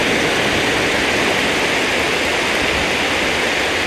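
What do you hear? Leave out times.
Shallow sea water rippling and washing at the water's edge, a steady watery hiss.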